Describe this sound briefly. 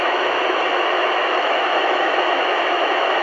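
Handheld Yupiteru multi-band scanner receiving the 145.800 MHz FM downlink. For about the first two-thirds, an unclear voice sits buried in heavy radio noise.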